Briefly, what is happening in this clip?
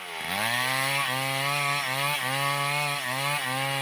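Large two-stroke chainsaw running at high revs, cutting wood.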